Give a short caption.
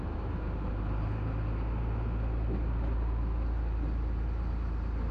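Chenglong truck's diesel engine running steadily at low revs, a constant low drone heard from inside the cab while the truck creeps along.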